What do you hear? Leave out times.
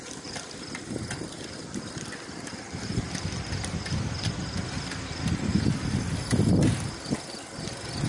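Wind buffeting the microphone of a moving bicycle, an uneven low rumble.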